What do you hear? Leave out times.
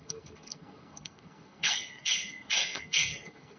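Cardboard matchboxes being handled and pressed together on a wooden table.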